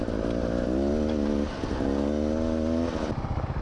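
Dirt bike engine under way, its pitch climbing twice with a short dip between, as on an upshift. After about three seconds it falls to a lower, rougher running.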